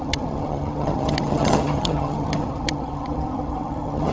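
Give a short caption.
Inside a moving trolleybus: a steady electric hum runs throughout, under a rumble from the road and frequent rattles and knocks from the bodywork.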